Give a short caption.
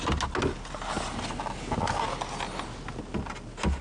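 Hard plastic dash trim bezel being handled and shifted, giving scattered irregular clicks and knocks of plastic.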